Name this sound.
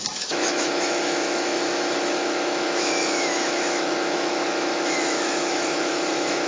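rotary grinder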